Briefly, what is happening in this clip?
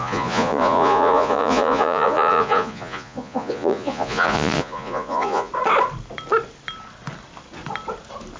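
Several hens clucking as they crowd a bowl and feed, with frequent sharp taps of beaks against the bowl.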